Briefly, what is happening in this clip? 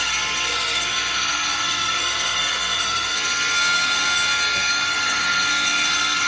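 Wood lathe running steadily with a high whine while a chisel cuts the spinning blank, peeling off shavings.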